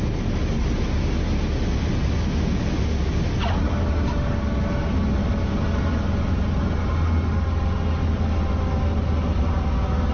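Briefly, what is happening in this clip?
Cessna 152's four-cylinder air-cooled engine and propeller running steadily, heard from inside the cockpit as the plane rolls along the runway.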